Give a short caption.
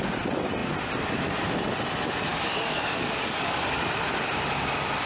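City buses and other traffic driving past close by: steady, loud engine and tyre noise of heavy buses moving through the street.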